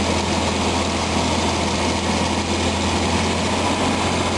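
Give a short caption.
Diesel engines of two farm tractors, a Claas-Renault 110.14 and a John Deere 6930, running steadily as they tow a stuck beet lorry, the engine note shifting a little now and then.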